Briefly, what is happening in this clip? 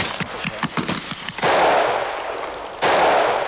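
Shotgun fired at flying game.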